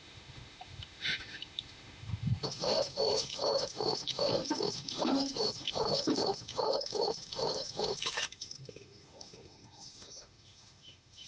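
A dog barking repeatedly, about two barks a second, starting about two seconds in and stopping abruptly some six seconds later.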